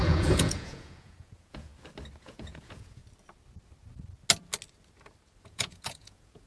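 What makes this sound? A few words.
car engine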